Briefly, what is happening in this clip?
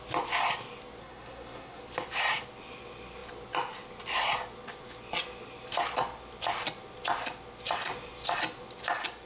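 Santoku-style chef's knife chopping dill pickles on a bamboo cutting board.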